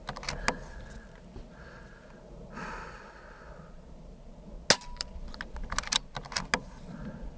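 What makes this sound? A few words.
air rifle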